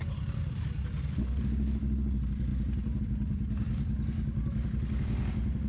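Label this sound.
ATV engine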